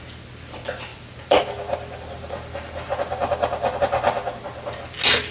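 Plastic scraper rubbing transfer tape down over thin vinyl letters on a chalkboard, burnishing them so they stick: a faint, wavering squeaky rubbing after a sharp tap about one and a half seconds in. A few sharp crackles of the plastic transfer tape follow near the end.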